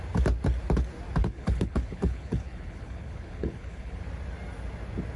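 A palm slapping and pressing on a newly installed windshield, heard from inside the cab: about a dozen quick thumps on the glass in the first two and a half seconds, then two single thumps later.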